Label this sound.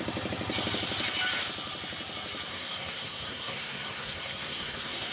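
bandsaw mill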